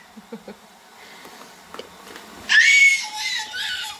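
A toddler girl's short, very high-pitched squeal, a little past halfway, easing into a lower voiced sound before it fades; a few faint small clicks come before it.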